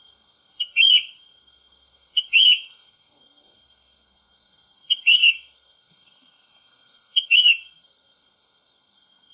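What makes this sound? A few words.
bulbul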